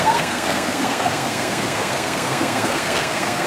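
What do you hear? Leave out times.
Shallow rocky stream running, a steady rush of water over stones.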